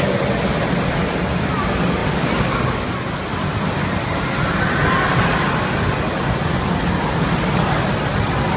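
Steady rush of churning, splashing water in a water-park pool at the foot of a water slide, with children's voices faintly mixed in.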